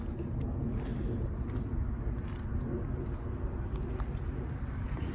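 Insects chirring steadily in the background over a louder low, steady rumble.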